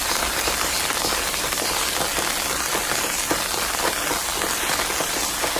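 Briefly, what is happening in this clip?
A steady, dense crackling patter, like rain falling on a surface.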